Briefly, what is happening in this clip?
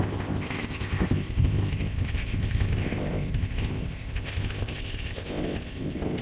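Wind rushing over the microphone while a Vitus Sommet full-suspension mountain bike rides fast down a rough trail, its tyres and frame rattling and knocking over the bumps.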